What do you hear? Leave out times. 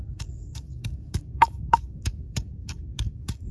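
Wooden pestle pounding garlic in a stone mortar.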